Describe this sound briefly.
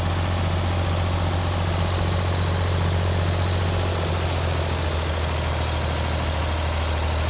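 Ford 4000 three-cylinder diesel tractor engine idling steadily, loud and close at its vertical exhaust stack.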